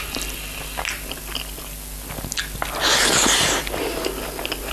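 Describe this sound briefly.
Close-miked eating sounds from a meal of rice and egg curry eaten by hand: chewing and wet mouth smacks among many small clicks, with fingers squelching rice and curry together in a metal plate.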